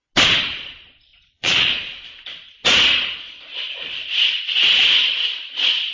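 A glass storefront door being struck hard from outside until it breaks: three sharp blows about a second apart, each leaving the glass and frame ringing, then a faster run of strikes and rattling as the glass gives way.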